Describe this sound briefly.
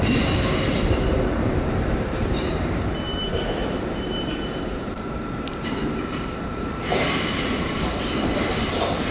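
Electric multiple-unit train running through on steel rails, its wheels squealing with several high steady tones over the rumble.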